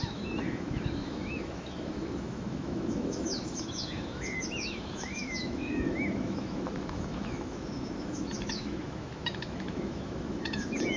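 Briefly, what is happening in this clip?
Several wild birds chirping and singing, with many short, high, downward-sweeping notes and twittering phrases throughout, over a steady low background rumble.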